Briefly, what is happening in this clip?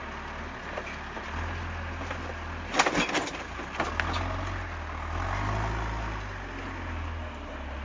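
JCB forklift's diesel engine running, its rumble rising and falling with the throttle. Over it come sharp crunches and clanks of car-body metal being wrenched.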